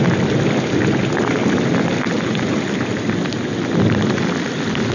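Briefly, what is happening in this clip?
Heavy rain pouring down onto a lake's surface in a storm, with many sharp ticks of drops striking close to the microphone.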